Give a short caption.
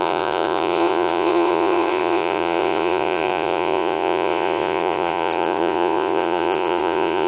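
Steady rolling whir of an O scale model train's cars running along the track, with a constant hum underneath.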